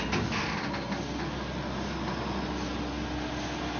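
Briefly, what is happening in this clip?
Heavy waste-collection machinery.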